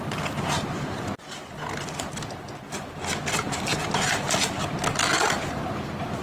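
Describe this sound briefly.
Cardboard watch box and paper manuals being handled and unpacked.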